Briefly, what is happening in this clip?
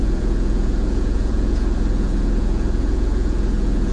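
Car engine idling steadily, a low hum heard from inside the cabin while the car stands still.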